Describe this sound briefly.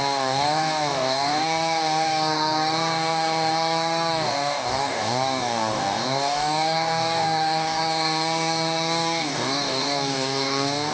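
Two-stroke chainsaw running at full throttle, ripping lengthwise through a log of very hard wood.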